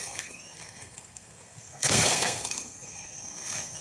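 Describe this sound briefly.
A wooden pole deadfall trap being sprung by hand.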